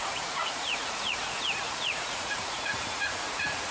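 Wild turkeys calling: a run of about five short notes, each falling in pitch, then several shorter, lower notes at two or three a second.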